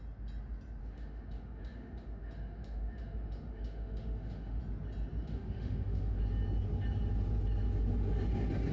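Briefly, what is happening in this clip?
Approaching freight train led by two EMD SD70ACe diesel-electric locomotives.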